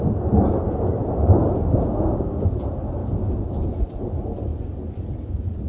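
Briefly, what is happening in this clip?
Rolling thunder in two long, low rumbles.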